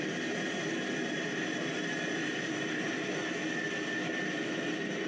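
Model trains running on the layout's track: a steady whir of small electric motors and wheel rumble, with a thin high whine running through it.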